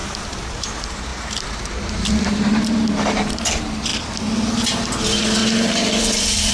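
A 1949 Mercury's engine running at idle. It rises and falls in pitch briefly about two and a half seconds in, then climbs slowly in pitch toward the end as it is revved. Scattered light clicks and scuffs come through over it.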